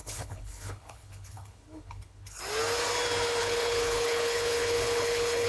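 Small handheld battery fan switched on about two and a half seconds in: its motor spins up within a fraction of a second, its pitch rising, then settles into a steady whir with a hum, blowing air to dry serum on the face faster.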